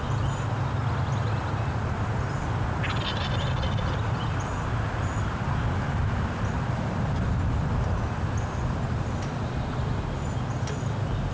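Distant wild turkey gobbler gobbling once, about two and a half seconds in, over a steady low rumble of wind, with faint songbird chirps in the background.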